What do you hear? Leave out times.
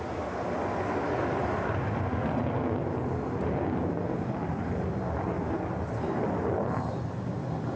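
Lockheed Martin F-35A Lightning II's single Pratt & Whitney F135 turbofan during a display flight.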